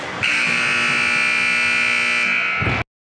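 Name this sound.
horn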